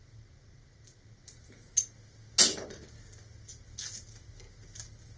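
A paper pattern being peeled and torn off a heavy-cardboard centering ring, in short scratchy rips and clicks, the loudest a sharp tear about two and a half seconds in.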